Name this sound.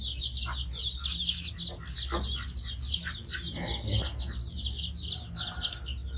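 bird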